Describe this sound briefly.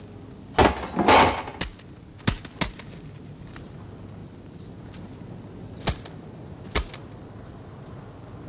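Scattered sharp clicks and knocks of hands working on an old red open car.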